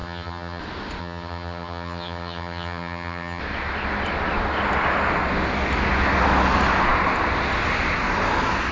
Traffic Sound, Birdsong, Sound of the waves, Very hot days